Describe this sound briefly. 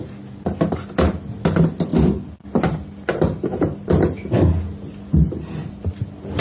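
Handling noise of hands on acrylic ant-nest boxes: a quiet run of irregular light clicks and knocks.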